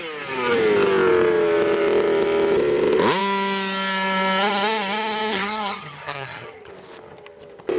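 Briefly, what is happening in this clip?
HPI Baja 5T large-scale RC truck's single-cylinder two-stroke petrol engine revving in repeated throttle bursts as it is driven on sand, the pitch rising and falling with each burst.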